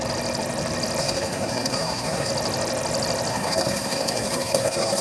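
Belt-driven milling machine running steadily, its 3/8-inch end mill in a drill chuck plunging slowly and lightly into a metal tube. An even machine hum with a fast, fine rattle through it.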